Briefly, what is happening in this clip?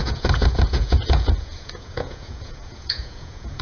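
Baking soda poured from a cardboard box into a plastic measuring cup.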